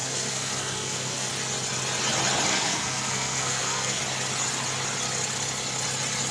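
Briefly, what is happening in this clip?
Motorcycle engine running steadily at cruising speed under wind and road noise.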